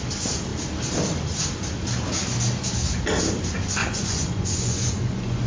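Felt-tip marker writing on flip-chart paper: a run of short, faint, scratchy strokes, over a low steady room hum.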